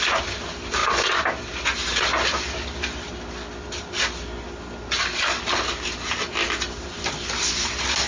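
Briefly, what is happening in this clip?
Paper pages of a picture book being turned and handled.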